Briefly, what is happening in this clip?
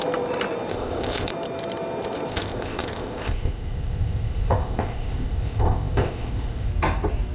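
Scattered sharp metallic clicks and clinks of hand tools on the steel shaft and key of a Bridgeport milling machine's X-axis power feed, as a socket ratchet and pliers work the key out of the shaft.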